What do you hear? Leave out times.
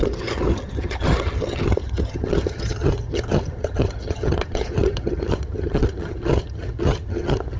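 Shaved ice crunching between the teeth as it is bitten and chewed: a steady run of crisp crunches.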